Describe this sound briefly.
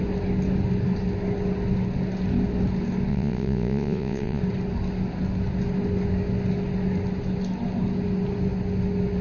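A motor running with a steady low hum over a rumble, unchanging throughout.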